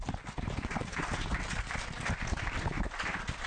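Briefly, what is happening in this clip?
Audience applauding, a dense, even clatter of many hands clapping.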